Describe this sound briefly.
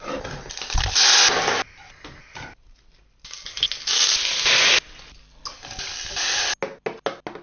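Kitchen cooking sounds: shishito peppers sizzling in oil in a frying pan in two loud stretches, among clicks and knocks of utensils.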